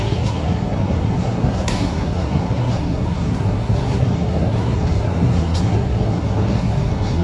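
Steady low rumble of background noise, with a sharp tap right at the start and a few fainter taps scattered through.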